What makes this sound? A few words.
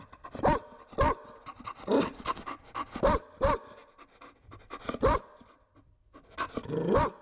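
dog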